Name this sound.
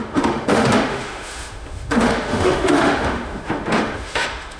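engine cowling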